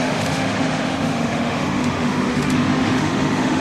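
Racing go-kart engines droning steadily as karts run around the track.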